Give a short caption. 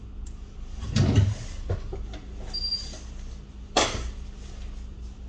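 Small tools and phone parts clicking, tapping and clinking on a work surface during smartphone disassembly: scattered sharp clicks.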